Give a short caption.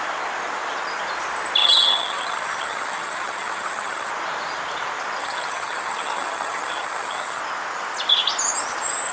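Garden birdsong: small birds give short, high chirping phrases several times.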